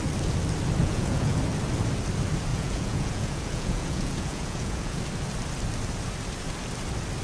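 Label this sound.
thunderstorm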